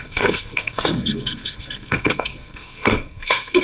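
Whiteboard marker writing on a whiteboard: a run of short, irregular scratchy strokes as a word is written, the loudest about three seconds in and near the end.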